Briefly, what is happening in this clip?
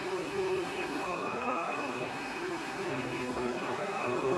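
Hoover WindTunnel bagless upright vacuum running on carpet: a steady motor whine with a high tone, swelling and easing as it is pushed back and forth.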